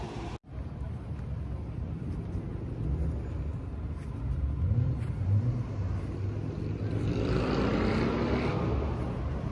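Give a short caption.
Road traffic going by on a city street, a steady low rumble.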